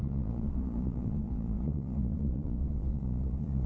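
Cargo truck's engine running steadily under way, with road and wind noise, heard from inside the cab.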